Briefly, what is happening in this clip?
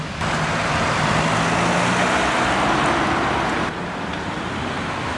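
Road traffic noise: a vehicle's engine hum and tyre noise.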